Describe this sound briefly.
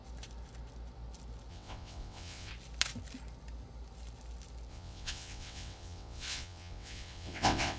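Bubble wrap crinkling and tape tearing as hands cut and unwrap a small wrapped lock, with scissors snipping and a few sharp clicks.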